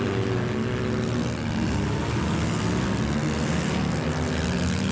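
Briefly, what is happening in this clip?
Engines of several junk cars racing on a dirt track, overlapping as they rev up and ease off again and again.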